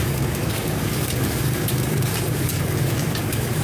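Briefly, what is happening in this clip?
Metal spatula and ladle scraping and clinking against a flat iron frying pan as cubes of rice-flour cake fry, with a steady low rumble of street traffic.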